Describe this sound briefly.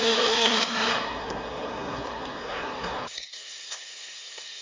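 Pulse MIG welder arc tacking steel.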